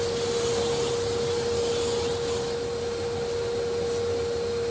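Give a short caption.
Shop vacuum running with a steady whine as its hose sucks wood chips and drill shavings off a wooden workbench.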